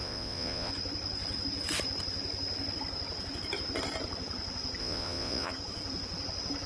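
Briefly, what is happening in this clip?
Food being prepared by hand: scattered clicks and knocks of vegetables and utensils on a clay plate, over a steady trickle of water and a steady high whine.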